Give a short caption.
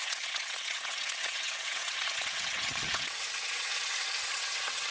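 Nalleru (veld grape) stems sizzling in a hot clay pot, with a steady frying hiss as they are stirred with a wooden spatula.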